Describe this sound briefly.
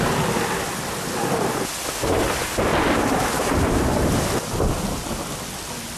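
Heavy storm rain and wind battering a moving van's windscreen, heard from inside the cab.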